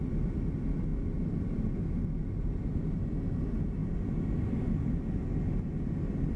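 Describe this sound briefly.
Cabin noise of an Airbus A300 taxiing after landing: a steady low rumble from the jet engines and rolling wheels, heard inside the cabin, with a faint thin whine above it.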